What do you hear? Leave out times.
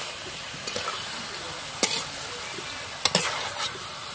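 Food sizzling in hot oil in a cooking pan while a utensil stirs it.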